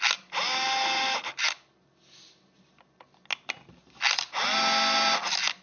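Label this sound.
smart lock motor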